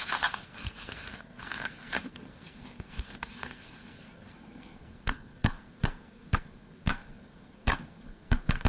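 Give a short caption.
Hands handling a cardboard retail package of foam ear tips close to the microphone: crinkly rustling and scraping of the card.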